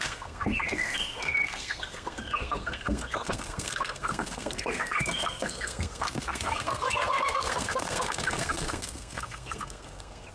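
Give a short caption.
Chickens clucking, with many short calls that overlap, and scattered sharp taps among them.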